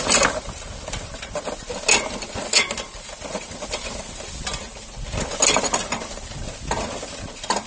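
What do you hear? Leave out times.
Wooden bullock cart rolling along a dirt track: its spoked wooden wheels and wooden frame creak and knock irregularly.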